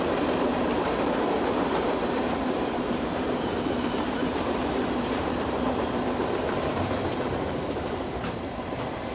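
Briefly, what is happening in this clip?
Freight train's cars (tank cars, covered hoppers and boxcars) rolling steadily past at speed: a continuous rumble with the clickety-clack of wheels over the rails and occasional metallic clicks.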